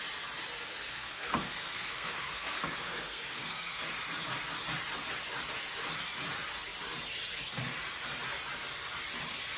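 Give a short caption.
Steam cleaner hissing steadily as its brush head is scrubbed back and forth over marble floor tile.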